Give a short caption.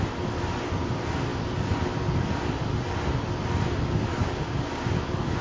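Wind buffeting an outdoor microphone.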